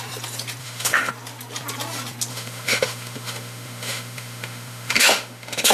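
Kitchen knife cutting a large Korean radish on a wooden cutting board: scattered sharp knocks of the blade striking the board, the two loudest near the end.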